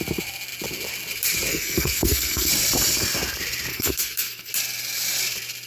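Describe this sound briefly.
Small battery-powered Thomas & Friends toy engines' gear motors whirring while two engines push against each other on plastic track. Wheels and couplings rattle and click, with sharp knocks scattered throughout.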